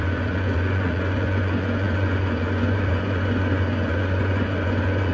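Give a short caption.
Electric stand mixer running steadily.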